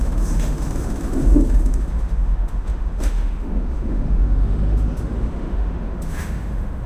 Givet, Pont de Meuse, a young fisherman under the bridge - un jeune pêcheur sous le pont